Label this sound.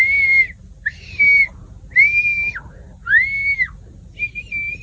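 whistle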